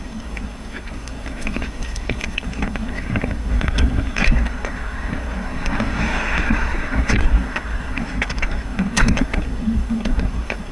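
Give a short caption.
Delivery motorbike running in traffic.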